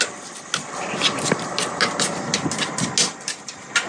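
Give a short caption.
A cooking spoon stirring rice, sausage and shrimp in a frying pan: quiet, irregular clicks and scrapes of the utensil against the pan.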